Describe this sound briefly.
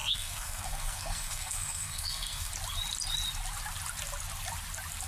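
A shallow brook babbling steadily over stones.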